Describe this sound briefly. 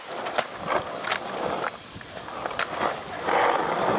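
Skateboard sounds over several cuts.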